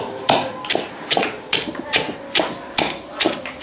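Wooden pestle pounding young green tamarind and chili into a wet paste in a mortar, in steady strokes about two and a half a second, about ten sharp knocks in all.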